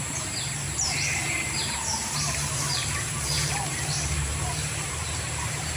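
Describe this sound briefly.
Birds chirping: many short, high chirps repeated irregularly, over a steady high-pitched insect drone and a low steady rumble.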